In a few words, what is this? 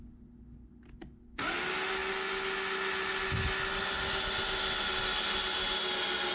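power drill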